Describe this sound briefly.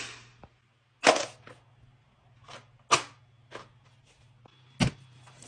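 Scattered clicks and knocks of a Shark VacMop being unpacked and its cleaner bottle opened.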